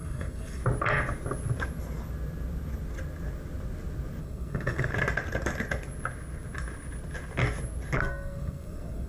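A tarot deck being shuffled in a short crackly burst of cards, with a few sharp taps on the table. The loudest tap, near the end, rings briefly.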